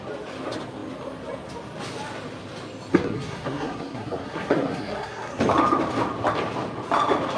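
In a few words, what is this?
bowling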